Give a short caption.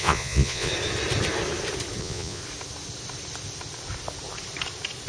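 Hooves of a Quarter Horse filly and a mare trotting on sand, a quick, uneven patter of hoofbeats.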